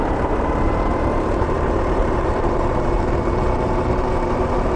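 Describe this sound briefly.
Go-kart running at speed on track, its motor giving a steady whine whose pitch drifts slowly up and down with throttle and speed, over a constant rush of wind on the onboard camera.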